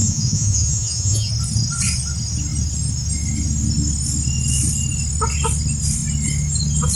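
Hens clucking softly several times in the second half, over a faint, steady high insect drone.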